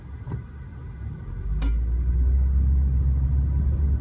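Steady low road and engine rumble of a 2012 Mitsubishi Lancer GT-A 2.0 CVT under way, growing louder about one and a half seconds in and then holding.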